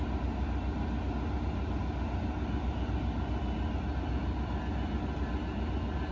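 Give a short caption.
Siemens Charger SC-44 diesel-electric locomotive running at a standstill, a steady low rumble with no change in pace.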